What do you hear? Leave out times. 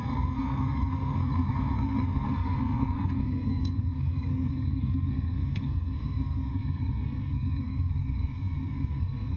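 King Air 100's twin turboprop engines and propellers running through the landing roll.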